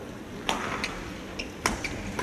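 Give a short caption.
Badminton rally.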